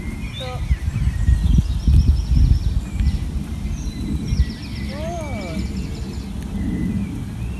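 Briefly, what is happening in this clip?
Small birds chirping and trilling in the background.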